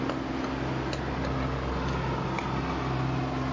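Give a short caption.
A vehicle engine idling steadily: a low, even hum, with a few light clicks over it.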